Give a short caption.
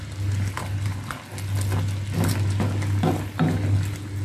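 Wooden spatula stirring crab, shrimp and vegetables in coconut milk in a metal pan, with scattered scrapes and taps against the pan. A steady low hum runs underneath.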